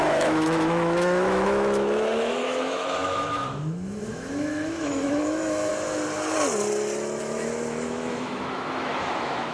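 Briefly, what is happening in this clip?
BMW M2's turbocharged straight-six engine under hard acceleration through the gears. The engine note climbs and drops back several times with the shifts.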